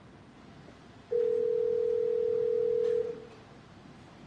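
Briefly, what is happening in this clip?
Telephone ringback tone played over the hall speakers.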